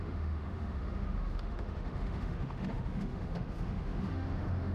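Side-by-side utility vehicle driving, heard from on board: a steady low engine drone with a few light rattles.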